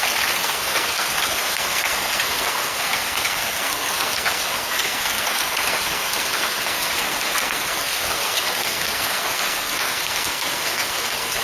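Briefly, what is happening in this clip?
Heavy hail falling: a dense steady hiss thick with sharp ticks of hailstones striking the ground and nearby surfaces, easing off slowly.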